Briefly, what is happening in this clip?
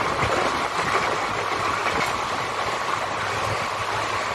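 Indian Railways passenger coaches of the 18478 Kalinga Utkal Express running along the track, a steady rolling rumble of wheels and rattling heard from an open coach doorway.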